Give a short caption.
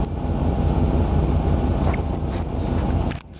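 Chevrolet Suburban's engine running steadily with a deep, even exhaust rumble.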